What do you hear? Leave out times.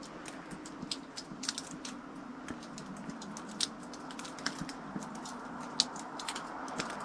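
Liquid-fuel camping stove warming up with a small yellow flame, giving off faint irregular crackles and ticks.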